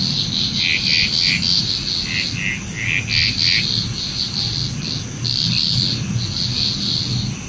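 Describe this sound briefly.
Frog chorus.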